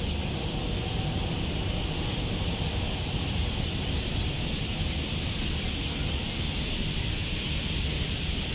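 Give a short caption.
Steady outdoor background noise: a constant high hiss over a low, uneven rumble, with no distinct events.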